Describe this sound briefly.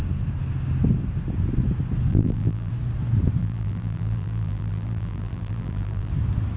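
A low, steady motor hum.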